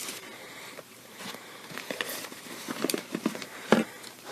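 Cardboard product box being handled and its flaps moved: faint scattered rustles and soft taps, with a few sharper knocks in the second half.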